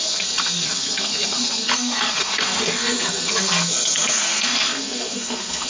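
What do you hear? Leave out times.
Eating sounds up close: chewing and lip-smacking on fried chicken legs, with many short sharp clicks that come in two clusters, over a steady high hiss.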